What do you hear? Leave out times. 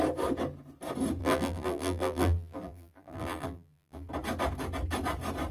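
Hand file rasping back and forth across a steel socket held in a vise: the rough-filing stage of shaping it into a spring removal tool. Quick, even strokes.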